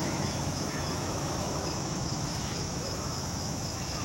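Steady high-pitched chorus of insects, typical of crickets, a continuous drone with no breaks.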